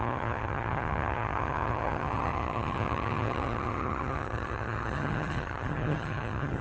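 Wind buffeting an action camera's microphone on a moving bicycle: a steady rushing noise, with heavier low rumbling gusts in the last couple of seconds.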